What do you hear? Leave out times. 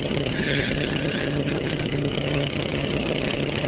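Go-kart engine running hard at racing speed, heard from on board the kart.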